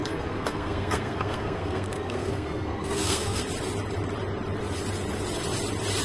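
A person chewing food with the mouth closed, with a few small clicks early on and two short hissing bursts, one about two and a half seconds in and one near the end, over a steady low hum.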